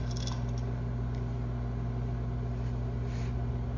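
Steady low hum of room tone with a few faint small clicks.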